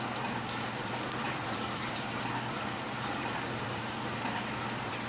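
Steady background hiss with a low hum, with faint light ticks of shredded mozzarella being sprinkled by hand onto a tortilla.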